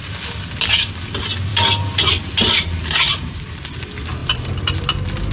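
Metal spatula scraping and clanking against a steel wok of frying nasi goreng, with the rice sizzling, as the fried rice is stirred and scooped out onto a plate. The scrapes come thickest in the middle of the stretch.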